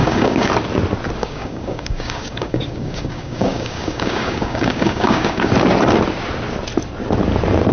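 Rustling and light clicks of a handbag being rummaged through, with people shifting on a leather sofa. The movement sound rises near the end.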